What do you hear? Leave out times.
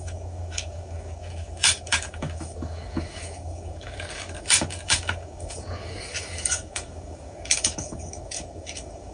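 Allen key clicking against a metal sling stud insert as it is turned by hand, a bit at a time, into a wooden rifle stock: scattered sharp clicks at irregular intervals, some in quick pairs or short runs.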